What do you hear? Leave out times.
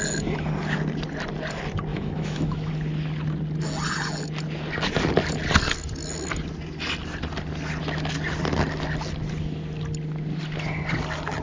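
Small waves lapping and slapping against a kayak hull with wind on the microphone, scattered knocks and clicks, and a steady low hum throughout.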